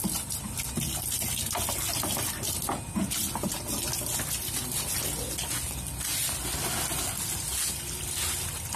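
Water splashing and dripping in a washbasin as a child's hands scoop and slosh it, with irregular small splashes and knocks; one splash near the end is a little louder.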